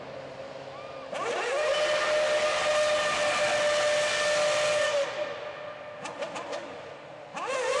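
McLaren MP4-23's 2.4-litre Mercedes V8 Formula One engine revving up about a second in and held at high revs for about four seconds while the rear tyres spin and smoke in a donut, with a loud tyre hiss. The revs then drop back with a few sharp pops before rising again near the end.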